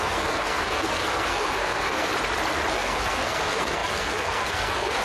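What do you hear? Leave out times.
Creek water running in a steady, even rush.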